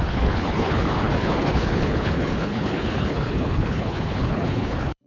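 Ocean surf breaking and washing over rocks, with wind buffeting the microphone, a steady rushing noise. The sound drops out for a moment near the end.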